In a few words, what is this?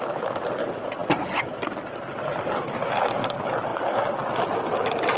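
skateboard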